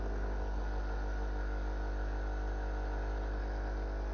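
Sage Bambino Plus espresso machine's vibratory pump running with a steady hum, pushing water against a puck ground too fine (grinder setting 11), so the shot is choked and barely drips.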